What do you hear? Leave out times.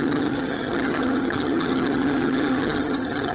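Off-road race vehicle's engine running hard at steady high revs.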